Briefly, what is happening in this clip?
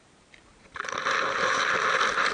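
A small pet crunching and rustling close to the microphone.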